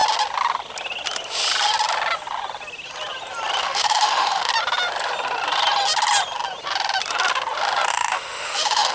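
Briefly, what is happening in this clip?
A large flock of sandhill cranes calling, many calls overlapping in an unbroken chorus.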